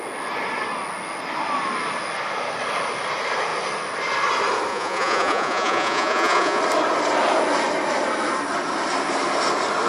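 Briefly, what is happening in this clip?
Airbus A320-200 jet airliner on landing approach flying low past.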